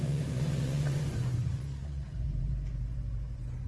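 Airboat engine running loud, its pitch dropping about one and a half seconds in as it comes off the throttle, then running steadily at a lower pitch.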